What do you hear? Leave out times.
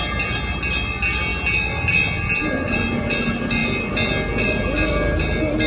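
Motor boat's engine running steadily under way.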